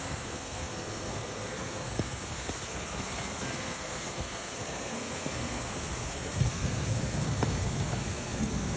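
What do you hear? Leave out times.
Heavy rain pouring steadily in a thunderstorm.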